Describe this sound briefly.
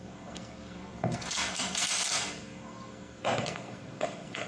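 Kitchen utensils clinking and knocking.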